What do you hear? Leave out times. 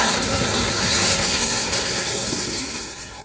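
Kohler Kingston toilet flushed by its manual chrome flushometer valve.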